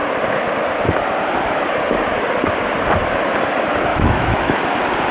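Steady rushing hiss of outdoor air noise, with a few soft, irregular thuds of footsteps as someone walks down a forest trail.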